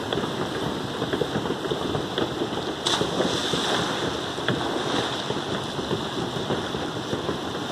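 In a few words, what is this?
splash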